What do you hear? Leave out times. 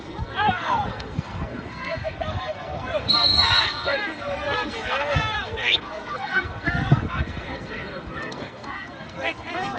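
Voices shouting and talking from the sidelines of a football game, with short, shrill whistle blasts.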